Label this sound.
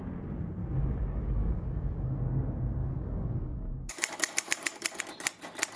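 typewriter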